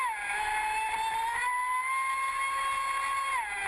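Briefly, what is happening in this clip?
Onboard sound of a Traxxas Spartan RC speedboat's electric drive whining at speed, its pitch dipping and climbing back several times, over the rush of water spray.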